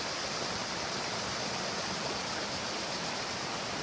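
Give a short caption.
Creek water rushing steadily over rocks in a shallow riffle, a continuous even hiss with no change.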